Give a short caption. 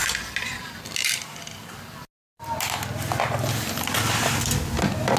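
Scattered light knocks and clicks of a circuit board and test gear being handled and set down on a tabletop.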